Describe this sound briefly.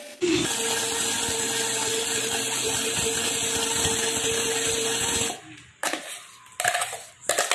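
Electric mixer grinder with a stainless-steel jar grinding soaked urad dal into batter.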